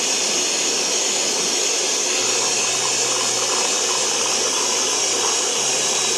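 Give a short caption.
Electric hand mixer running at a steady speed, its beaters whirring through mango pulp and whipped cream as they are beaten together into an ice-cream base.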